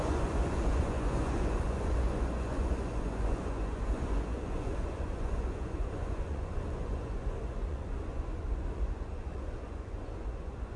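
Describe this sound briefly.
Diesel switcher locomotive and its train of flatcars passing slowly: a steady low engine drone and rumble of wheels on rail, growing louder as the locomotive comes past and easing as it draws away.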